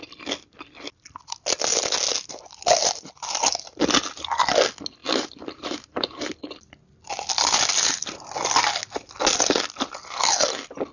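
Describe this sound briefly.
Close-miked crunching bites and chewing of crispy deep-fried beef large intestine (daechang), the crisp casing cracking in quick irregular crunches throughout.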